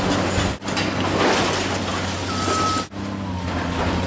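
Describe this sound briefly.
Diesel engine of a hydraulic excavator running steadily while it tears into a building, with crunching and scraping of debris.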